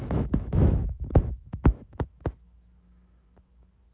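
Handling noise from a phone being moved and gripped: a low rumble with several sharp knocks over the first two and a half seconds, then a faint steady hum.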